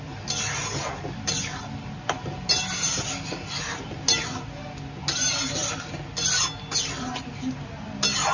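Spatula stirring and scraping chicken and spices in a pan as they fry, in irregular strokes about once or twice a second, with a sizzle underneath.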